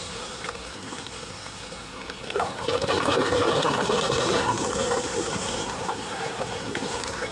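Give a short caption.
Scuba diver breathing through a regulator, heard underwater.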